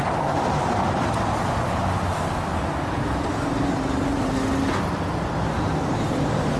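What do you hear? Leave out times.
Road traffic on a busy road.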